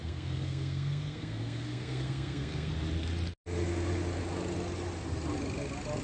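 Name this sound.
chanting voice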